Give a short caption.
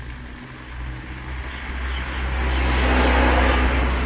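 A vehicle going past.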